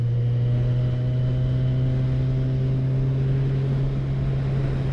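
Motorcycle engine running steadily while riding, its note sinking slightly as the revs ease off, over a hiss of wind noise.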